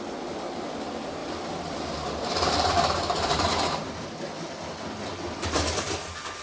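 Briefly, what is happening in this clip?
Lego toy trains running on plastic track: electric motors whirring and wheels clattering along the track, louder in swells as trains pass close. The sound changes abruptly several times, with a few short knocks.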